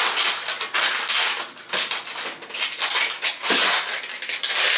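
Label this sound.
plastic wrap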